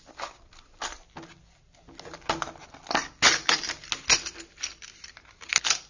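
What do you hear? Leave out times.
Clear plastic case of steel drill bits being opened and handled: the plastic clicks and crackles while loose bits rattle and clink against each other.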